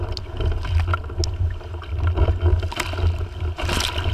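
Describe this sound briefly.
Lake water splashing and lapping against the hull of a Tiwal 3 inflatable sailing dinghy under way, with irregular sharp slaps. A steady low rumble of wind on the microphone runs underneath.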